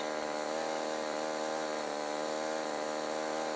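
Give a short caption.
Small gas engine of a Woodland Mills bandsaw sawmill running.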